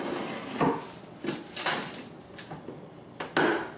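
Kitchen knife slicing through the packing tape of a cardboard shipping box, several separate scraping and ripping strokes.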